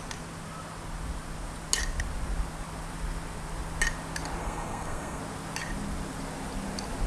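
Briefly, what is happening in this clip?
Scattered clinks and taps of metal tongs and a spoon against a crepe griddle and glass topping jars.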